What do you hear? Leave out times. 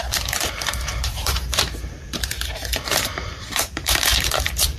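Foil Pokémon booster pack wrapper crinkling and tearing as it is pulled open by hand.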